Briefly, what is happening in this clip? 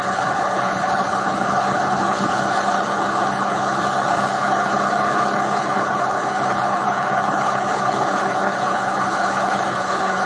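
2018 Triumph Tiger 800 XRt's three-cylinder engine running at a steady cruise, its pitch holding even.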